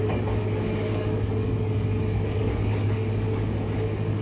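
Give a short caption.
ZCU-20 diesel-electric locomotive running steadily, heard from inside its cab.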